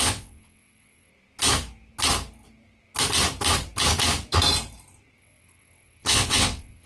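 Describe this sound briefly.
Manual portable typewriter (Facit 1620) being typed on: quick runs of sharp typebar strikes against the platen, with short pauses between words and phrases.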